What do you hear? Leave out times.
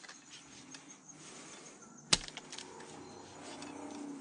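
Gear and camera being handled: irregular sharp clicks and knocks with some rustling, over a steady high-pitched drone.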